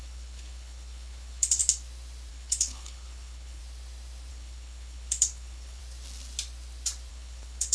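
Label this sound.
computer mouse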